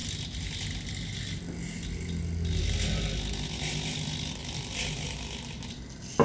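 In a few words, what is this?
servo motor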